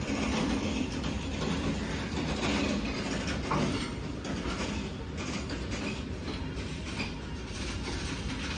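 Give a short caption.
Loaded SAIL BOBSNM1 freight wagons rolling steadily past, their wheels clacking over rail joints above a continuous rumble.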